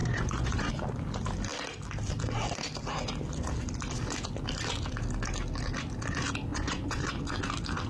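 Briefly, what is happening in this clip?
A dog biting and chewing raw chicken and other raw food: a dense, irregular run of crunches and wet chewing.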